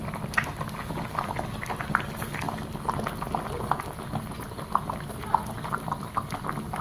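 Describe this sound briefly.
A pot of thick coconut-milk fish curry simmering, its bubbles popping in soft, irregular clicks.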